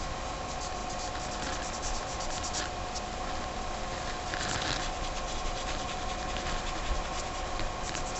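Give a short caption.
A white pastel stick scratching and rubbing on drawing paper as highlights are laid over the coloured layers, faint and dry, in short spells of strokes.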